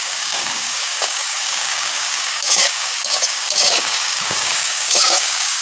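Wild mushrooms sizzling as they stir-fry in a metal wok, with a steady frying hiss. From about two and a half seconds in, a metal spatula scrapes and stirs the pan in several louder strokes.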